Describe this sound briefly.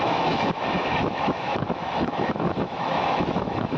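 Passenger train running: a loud, steady rumble and rattle of the coach on the rails.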